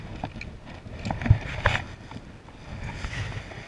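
Handling noises on a plastic sit-on-top kayak as a redfish is released from a lip gripper: a few sharp knocks and clatters, the loudest nearly two seconds in.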